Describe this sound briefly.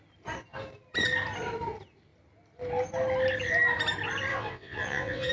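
Parrots calling: repeated harsh screeches and chirps.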